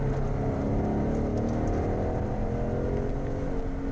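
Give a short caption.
2015 Ford Mustang GT's 5.0-litre V8 revving up and down under hard acceleration and lifting between corners, its pitch rising and falling continuously.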